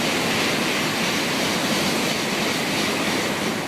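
N700-series Shinkansen passing through the station at high speed on the through track: a loud, steady rush of air and wheel-on-rail noise that starts to fade near the end as the tail car goes by.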